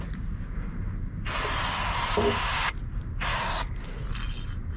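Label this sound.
spray can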